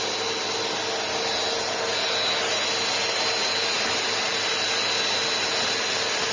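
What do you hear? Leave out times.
Three Bissell upright vacuums (a PowerLifter and two PowerForces) running together, their taped-together hoses sucking up a pile of small plastic debris: a steady motor drone with a thin high whine over it.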